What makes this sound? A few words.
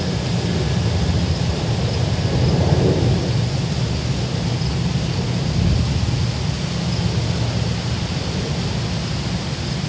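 wind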